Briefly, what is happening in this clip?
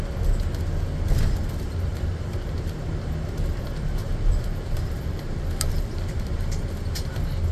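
School bus engine and road noise from inside the cab: a steady low rumble.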